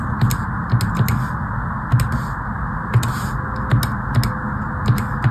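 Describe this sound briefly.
Keys of a calculator being pressed.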